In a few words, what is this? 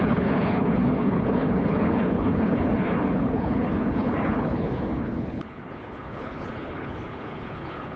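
airplane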